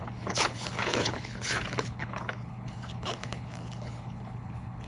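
Paper rustling as the pages of a book are handled and turned: several short rustles in the first three seconds, then quieter.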